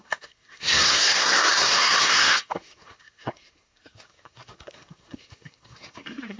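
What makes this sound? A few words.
drill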